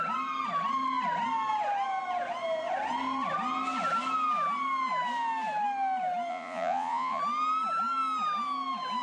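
Emergency vehicle sirens from a police SUV and a ladder fire truck sounding together. A slow wail rises and falls about every four seconds over a faster warbling yelp.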